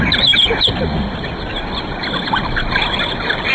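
African wild dogs twittering and squeaking in greeting, with a quick cluster of high chirps in the first second, then softer scattered squeaks.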